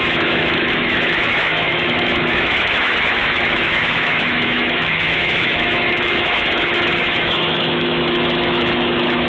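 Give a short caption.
Electric T-REX 700 radio-controlled helicopter running loudly: a steady hum from its electric motor and rotor with a heavy rush of blade noise, its pitch shifting slightly as it flies.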